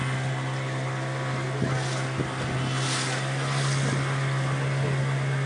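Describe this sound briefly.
Motorboat engine running steadily with a low, even hum.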